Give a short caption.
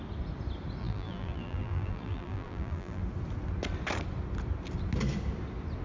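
Basketball bouncing on a concrete court.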